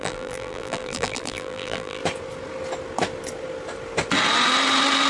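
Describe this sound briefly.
A few sharp clicks and taps on a mixer grinder's steel jar.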